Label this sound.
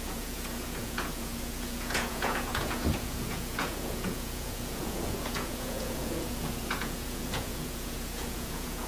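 pen and paper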